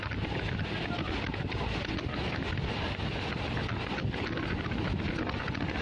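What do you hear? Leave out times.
Wind rushing over the microphone at an open train window, over the steady running noise of the moving passenger train.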